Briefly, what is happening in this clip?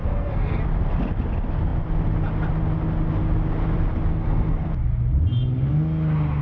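Single-turbo 1997 Toyota Supra's built 3.0-litre inline-six heard from inside the cabin, pulling hard: the revs climb again and again, each climb broken off by a gear change.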